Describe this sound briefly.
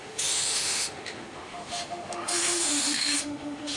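Aerosol spray-paint can hissing in a series of short bursts with brief pauses between them, as letters are sprayed onto a wall.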